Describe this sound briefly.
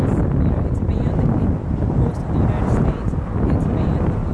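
A woman speaking into a reporter's microphone, with wind buffeting the microphone throughout.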